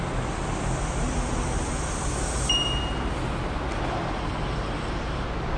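Steady background noise with a low hum, and a brief high-pitched tone about two and a half seconds in.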